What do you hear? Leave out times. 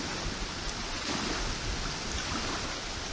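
Steady outdoor background hiss of wind and water, with no distinct events.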